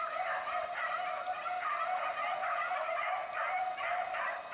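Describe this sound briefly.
A pack of rabbit dogs baying as they run a jumped rabbit's trail.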